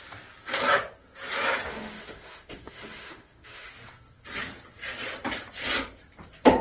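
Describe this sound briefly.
Steel trowel scraping and smoothing wet cement mortar on a window sill, in repeated irregular strokes.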